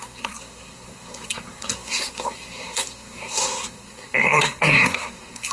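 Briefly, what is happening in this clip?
Close-miked eating of baked chicken by hand: wet chewing with frequent sharp lip-smacking and mouth clicks, and finger licking.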